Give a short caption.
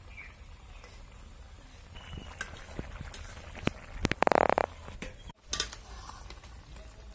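Metal spatula scraping and clicking against a kadai of fish and raw jackfruit frying in oil, with a steady sizzle underneath.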